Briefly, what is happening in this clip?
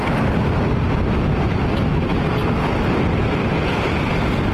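Motorcycle being ridden: steady, loud wind noise on the microphone mixed with engine and road noise.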